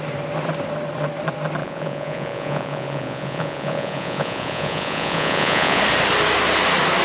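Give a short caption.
Street noise during an e-bike ride: a steady hum and whine from the bike, with hissy rushes of passing traffic or wind now and then.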